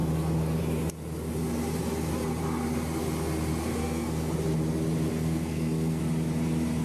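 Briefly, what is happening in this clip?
Cessna 172's piston engine and propeller droning steadily at flight power, heard inside the cabin, with a low even hum under the rush of air.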